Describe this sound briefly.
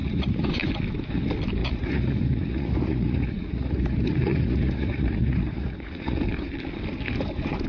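Mountain bike riding down a rough, snowy forest trail: a low rumble of tyres over snow and stones and wind on the microphone, swelling and easing, with frequent sharp rattles and clicks from the bike.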